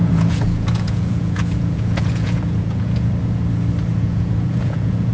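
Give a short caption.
Steady low hum of an idling car heard inside the cabin.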